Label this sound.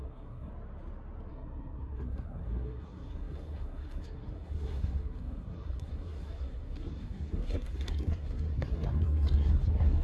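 car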